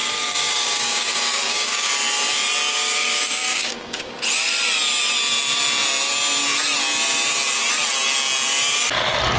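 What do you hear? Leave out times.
Electric carving knife running steadily with its motor whine as the reciprocating blades saw through seat foam.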